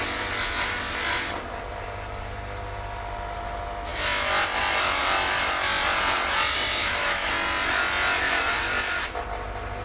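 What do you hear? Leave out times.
Bench buffing machine running, with a plastic headlight lens pressed against its spinning cloth buffing wheel.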